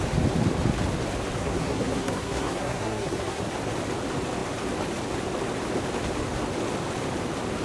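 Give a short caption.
Steady rush of water churning out of a dam spillway.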